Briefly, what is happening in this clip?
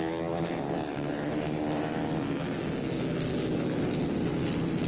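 Several 150 cc Kayak-class kart engines racing together, revving up and down, their pitches rising and falling as the karts pass.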